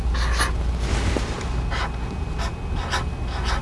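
Felt-tip marker drawing and writing in a series of short strokes on a white surface, over a steady low hum.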